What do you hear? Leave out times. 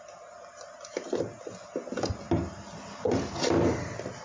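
Speaker driver being worked loose and pulled out of its cutout in a wooden speaker cabinet.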